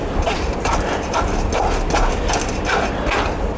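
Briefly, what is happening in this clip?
Hard-boiled egg yolk being rubbed and pressed through a fine stainless-steel mesh sieve by hand: soft, irregular scraping against the mesh with small ticks.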